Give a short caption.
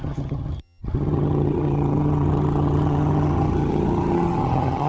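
Hyosung Aquila 250's two-cylinder engine idling with an even pulsing beat.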